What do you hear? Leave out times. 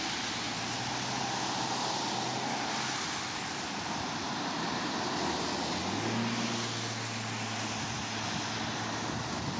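Cars driving past on a wet road, with tyre hiss and engine hum over a steady rush of wind and water.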